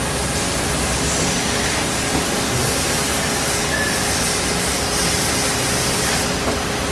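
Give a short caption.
Miyano BND-51S2 CNC lathe running a cycle.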